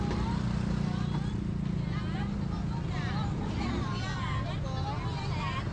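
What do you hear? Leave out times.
Street traffic: motorcycle and tricycle engines running with a steady low rumble.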